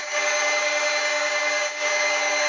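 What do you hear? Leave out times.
Sliding table saw running steadily with a whine.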